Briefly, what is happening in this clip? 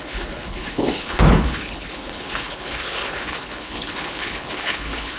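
Eating sounds at a table: chewing, light clicks and the rustle of a plastic food wrapper.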